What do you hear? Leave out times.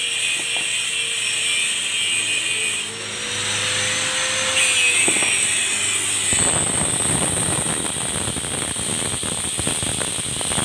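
Scrap-salvage metalwork on a used Sanyo water pump motor's stator. For most of the clip there is a steady high hum with a few light knocks as the copper windings are worked loose by hand.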